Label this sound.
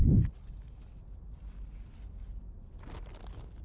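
camera handling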